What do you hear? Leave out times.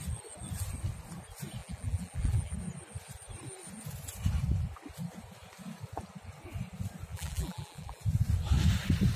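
Footsteps rustling and crunching through cut, flattened rice straw on wet ground, irregular throughout, with wind buffeting the microphone as a low rumble.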